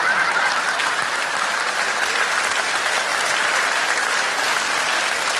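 A theater audience applauding. The applause is loudest at the start and then holds steady.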